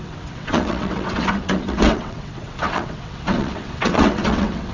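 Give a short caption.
Bulldozer working stones.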